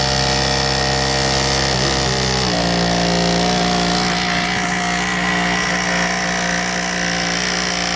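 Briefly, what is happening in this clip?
Steady electric hum from a rewired washing-machine pump and small fan running, a stack of even tones under a faint whine.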